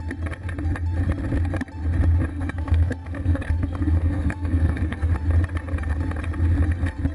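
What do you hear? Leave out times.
Mountain bike riding fast over rough grass, picked up by a camera mounted on the front fork: a loud, steady low rumble of wind buffeting and tyre and frame vibration.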